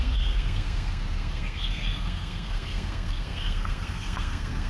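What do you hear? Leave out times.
Small birds chirping over and over, short high calls close together, over a steady low rumble.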